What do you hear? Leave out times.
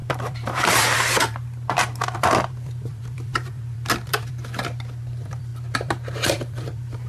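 Cardboard model box and its clear plastic tray being handled and opened by hand: scattered clicks, taps and rustles.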